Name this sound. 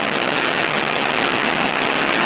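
pouring liquid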